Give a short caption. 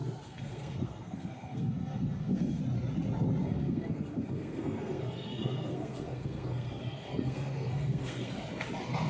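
Car engine and tyre rumble heard from inside the cabin while driving slowly in traffic, a steady low drone rising and falling slightly.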